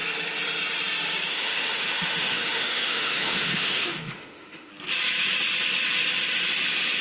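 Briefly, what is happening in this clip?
Lionel O-gauge model train running on tinplate track: a steady motor whir with rolling hiss, most likely with the motor-driven 3927 track cleaning car in the consist.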